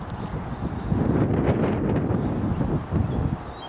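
Wind buffeting the camera's microphone: a low rumble that grows louder about a second in and eases near the end. A faint high bird call sounds near the start.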